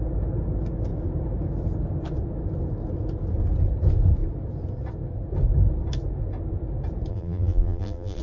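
Car driving, heard from inside the cabin: a steady low road and engine rumble with a faint hum. Three louder low thumps as the tyres go over bumps or joints in the road, and scattered light clicks and rattles.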